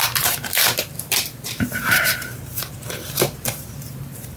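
Trading cards and foil booster-pack wrappers being handled: short rustles and light clicks in the first second and a half, a couple of faint clicks later, then near quiet.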